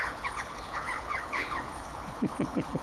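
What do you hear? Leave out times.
Animal calls: short, high chirps in scattered runs.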